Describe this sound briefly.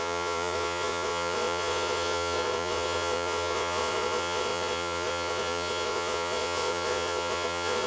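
Super 8 film projector running: a steady motor and fan hum with several held tones, unchanging in level.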